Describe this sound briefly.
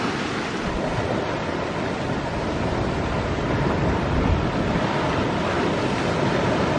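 Sea surf washing in over sand and breaking against rocks: a steady rush of waves.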